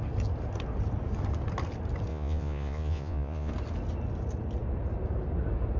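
Steady low outdoor rumble, with a few faint light clicks of gear being handled.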